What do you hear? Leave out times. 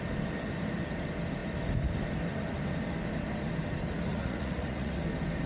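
Peak Tram funicular car running down its track, heard from inside the car: a steady rumble.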